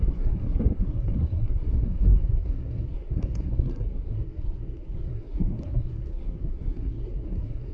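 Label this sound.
wind noise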